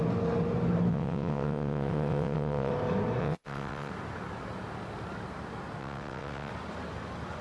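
A steady motor hum with an unchanging pitch, which cuts off abruptly about three seconds in and gives way to a quieter, even rushing noise.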